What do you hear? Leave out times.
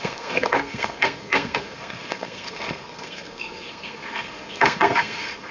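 Wooden branches knocking and rubbing against each other as long poles are laid across a shelter's crossbar.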